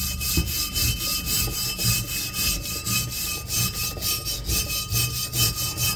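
Hand wire brush scrubbed back and forth in quick, regular strokes along a rusty steel tail-shaft tube, scraping off rust loosened by an overnight citric acid soak.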